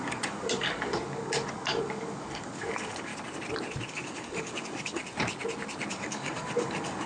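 A screwdriver turning a small screw into the cross-slide end bracket of a Lorch Model A lathe: faint scratching and light clicks over near silence.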